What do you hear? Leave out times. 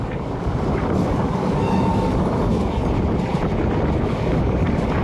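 Passenger train running at speed, heard from an open carriage window: steady wheel-and-rail noise with heavy wind buffeting on the microphone.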